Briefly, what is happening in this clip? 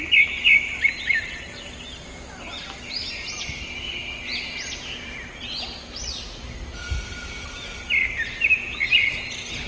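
Forest birds singing.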